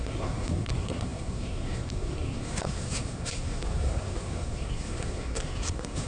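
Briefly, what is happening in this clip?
A Shiba Inu puppy moving about in grass and on dry ground: faint rustling and scattered small clicks.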